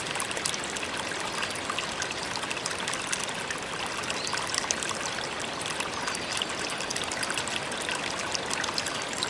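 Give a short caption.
Running water: a small waterfall pouring steadily into a pool, a continuous rush with fine splashing and trickling.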